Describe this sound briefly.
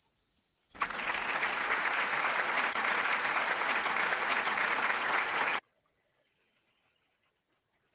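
Insects buzzing in a steady, high-pitched drone, with scattered light clicks.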